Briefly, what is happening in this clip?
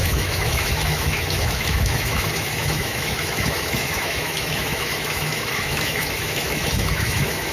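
Water running steadily into a bathtub while hair is being washed.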